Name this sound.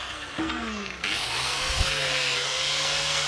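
grinder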